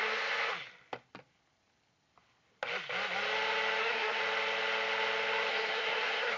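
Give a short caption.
Handheld stick blender running in soap batter, a steady motor whine over a hiss.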